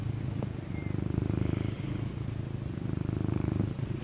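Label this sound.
cat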